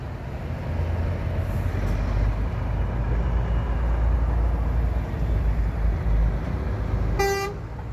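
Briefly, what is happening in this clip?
Heavy lorry diesel engines rumbling as tractor units pass close by in a slow convoy.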